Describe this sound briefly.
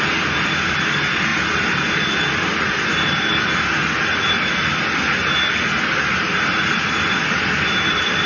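Frozen-meat processing line with a spiral-groove boiling cooker running: a steady, even machine noise, with a faint high whine that comes and goes.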